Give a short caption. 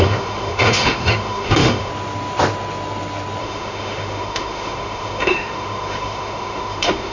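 Scattered clinks and knocks of kitchen utensils and pans, about ten in all.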